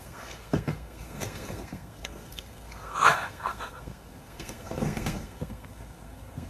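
A cat clawing and tearing at the torn padding of a mattress edge: irregular scratching, ripping and light knocks against the bed frame, loudest in a short rip about three seconds in.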